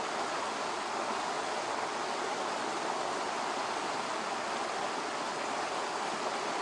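Running water of a fast-flowing stream: a steady, unbroken rush.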